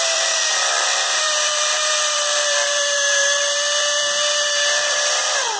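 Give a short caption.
Black & Decker hammer drill, switched to hammer mode, boring into a plastered concrete pillar.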